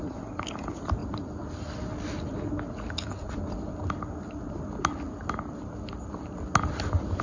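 Scattered small clicks and rubs over a faint steady background hum: handling noise from a smartphone with a clip-on telephoto lens being held and moved. The clicks come more often near the end.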